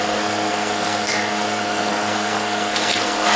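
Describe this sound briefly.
Stick-welding arc from an Esab 215ic with a 3/32 electrode, a steady crackling hiss.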